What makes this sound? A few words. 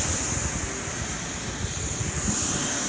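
jet airliner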